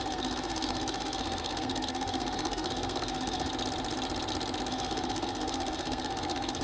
movie projector-02
The sound from our 8mm movie projector, Eumig M, was recorded while showing a film. The sound was recorded rather close (½ m) to the mid of the projector in a well-damped room with a Zoom H4 stereo recorder, mounted on a three-pod.
8mm, film, hobby, movie, projector